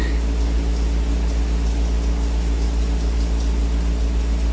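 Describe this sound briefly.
Kitchen prep handling at a counter: a squeeze bottle squirted into a steel bowl.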